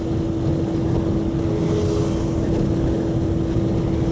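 Honda CB600F Hornet's inline-four engine running at a steady note while riding along, with a low rumble and wind rush on the microphone.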